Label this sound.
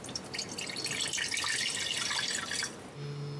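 water tap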